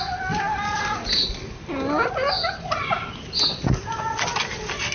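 A chicken in a pen calling and clucking: a drawn-out call first, then a run of shorter rising and falling calls. A faint high chirp repeats about once a second, and there is a dull knock about four seconds in.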